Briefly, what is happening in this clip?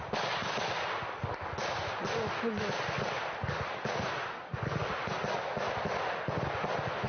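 Sustained automatic weapons fire, a dense, rapid string of shots.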